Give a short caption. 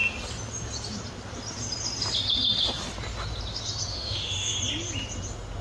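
Birds chirping and calling on and off over a steady low rumble of outdoor background noise.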